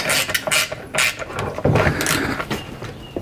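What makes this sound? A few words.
screwdriver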